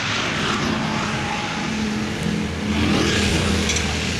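A motor vehicle's engine running, swelling as it passes and loudest about three and a half seconds in.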